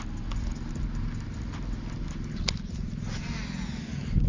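Footsteps clopping on the wooden boards of a footbridge, with a baitcasting reel being cranked.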